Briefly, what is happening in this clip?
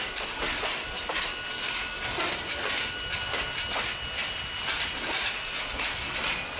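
Freight cars loaded with logs rolling past close by, their wheels clattering over the rail joints in a steady stream of clacks.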